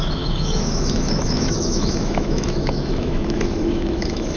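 Birds chirping over a steady low outdoor rumble, with a few small scattered clicks.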